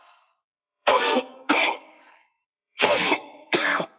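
A man coughing into his fist: four short, hard coughs in two pairs.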